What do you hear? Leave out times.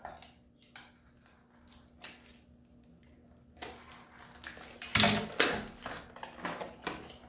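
A cardboard keyboard box being cut open with a box cutter and scissors and handled: short scratches, scrapes and knocks.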